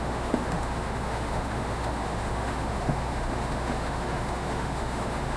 Soundscapes > Nature
Rain outdoors
Rain recorded outdoors in a suburban neighborhood. The first part is standard rainfall and the second part is heavy rainfall. Recorded using a Amazon Basics Microphone AMZ-S6524A.
outdoor, rain, raindrops, rainfall, raining, storm, weather